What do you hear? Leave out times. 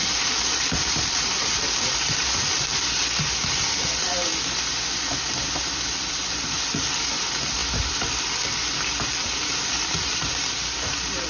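Chopped garlic sizzling in hot oil in a stainless steel frying pan.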